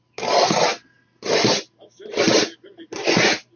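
Plastic shrink-wrap on sealed trading-card boxes being torn and pulled off in four short rips, each about half a second long.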